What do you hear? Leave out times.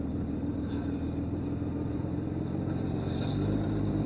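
1997 Lexus LX450's 4.5-litre straight-six engine running at low revs as the truck crawls along at walking pace.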